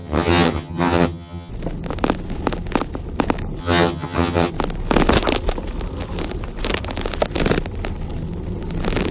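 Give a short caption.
Wind buffeting the microphone, with rattling knocks and scrapes from riding over a rough dirt track.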